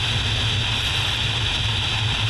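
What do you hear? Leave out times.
Motorcycle engine running at a steady cruise with wind rushing over the bike-mounted camera, a low drone and hiss that hold even, with no gear changes or speed changes.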